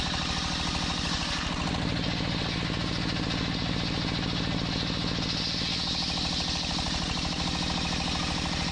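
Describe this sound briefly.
Homemade belt-driven circular bench saw running steadily while its large blade rips jackfruit wood lengthwise into boards. The cutting noise grows louder in several stretches as the plank is pushed through, over a constant hum from the drive.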